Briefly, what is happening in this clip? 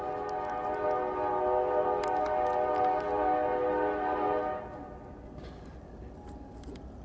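Coal train cars rolling past with a steady rumble.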